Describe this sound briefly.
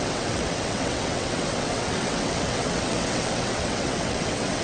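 Seawash churning in the wake at the stern of the 17,400-ton car ferry St. Nicholas, built 1980: a steady, unbroken rush of water with a low, even hum underneath.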